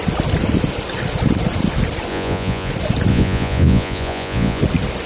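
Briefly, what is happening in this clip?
Shallow mountain river flowing over and around boulders, a steady rush of water with uneven low surges.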